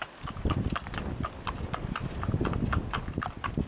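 A New Forest pony's hooves clip-clopping on a tarmac lane at a trot as it pulls a four-wheeled driving carriage, about three to four hoofbeats a second. A low rumble joins about half a second in.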